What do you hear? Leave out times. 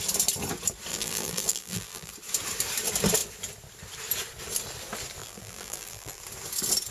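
Caving suit and harness scraping and rustling against rock as a caver squeezes through a tight cave passage, with metal gear such as carabiners clinking now and then. The scrapes and clinks come irregularly throughout.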